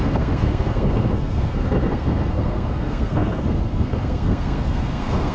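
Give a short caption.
Steady road and wind noise from a moving car.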